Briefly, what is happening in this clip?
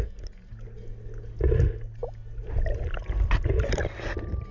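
Water splashing and gurgling in a series of irregular bursts.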